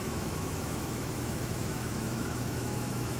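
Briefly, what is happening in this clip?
A 2016 Haas EC-400 horizontal machining center running with flood coolant: a steady wash of noise from coolant spraying and splashing against the inside of the enclosure window, over the machine's running sound.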